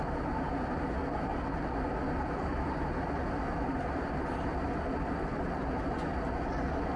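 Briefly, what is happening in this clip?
Steady cabin drone of an Airbus A321 in flight, engine and airflow noise heard inside the cabin.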